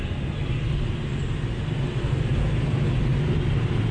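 A car engine running at idle: a steady low rumble.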